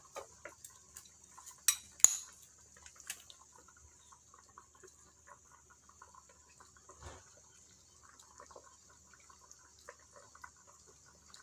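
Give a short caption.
Metal ladle clinking against an aluminium cooking pot and a glass bowl as boiled chicken is scooped out, in scattered single knocks.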